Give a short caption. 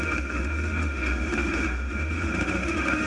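Polaris RZR 800 side-by-side's twin-cylinder engine running steadily under way, with a constant low rumble.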